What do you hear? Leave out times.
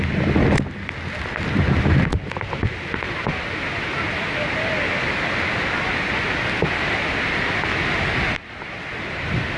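The Horseshoe Falls and the churning water below them make a steady rushing roar, heard from the deck of a tour boat close under the falls.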